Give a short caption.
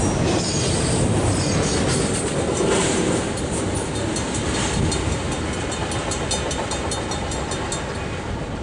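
Canadian Pacific double-stack container freight train rolling past, its cars running by steadily.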